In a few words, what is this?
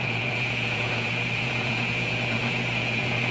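table saw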